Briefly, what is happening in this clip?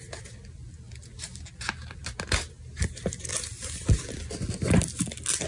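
Plastic wrapping being torn and crinkled open by hand, in scattered sharp crackles and rips.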